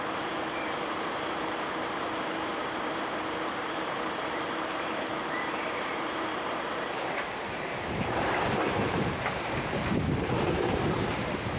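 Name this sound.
outdoor ambience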